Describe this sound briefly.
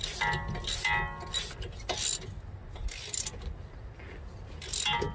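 Socket ratchet clicking in short strokes with metal-on-metal clinks as the strut-to-steering-knuckle bolts are tightened snug.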